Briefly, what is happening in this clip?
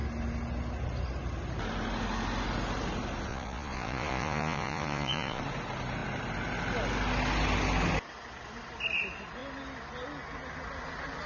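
Roadside traffic noise, with cars passing and running nearby and indistinct voices.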